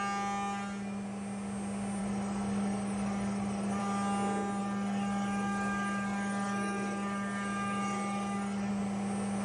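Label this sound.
CNC router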